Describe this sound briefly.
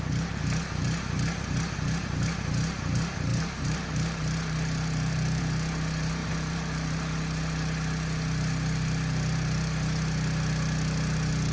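Powerhorse 3-inch trash pump's small single-cylinder gasoline engine running.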